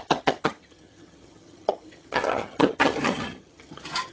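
A plastic container tapped about five times in quick succession to shake out shredded cheese, then single knocks and a second or so of kitchenware clatter.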